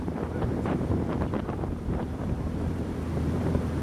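Boat motor running with a steady low hum. Wind buffets the microphone and water rushes past the hull.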